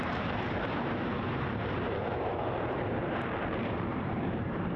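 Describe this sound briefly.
F-35 Lightning's single F135 turbofan during a low flyby.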